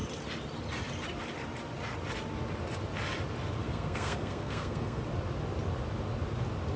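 Short bursts of hose water spraying against the side of a pickup truck, over a steady low rumble.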